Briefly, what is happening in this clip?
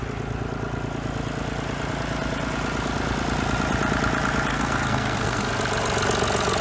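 Massey Ferguson 35 tractor engine running steadily.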